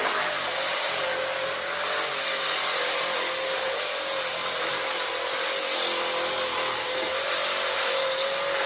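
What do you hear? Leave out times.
Small handheld electric buffer running steadily with a slightly wavering whine, its pad rubbing over a semi truck's windshield to work in the first coat of a glass coating.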